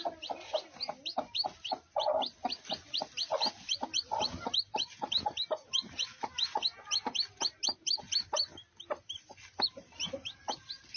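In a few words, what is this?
chicks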